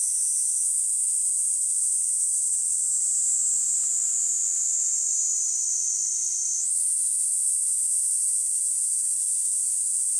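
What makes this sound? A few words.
cicada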